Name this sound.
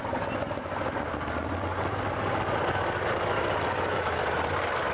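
ATV engine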